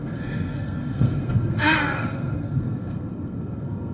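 Low, steady engine and road rumble inside a Citroën van's cabin as it drives slowly, with a short breathy gasp or exhale about two seconds in.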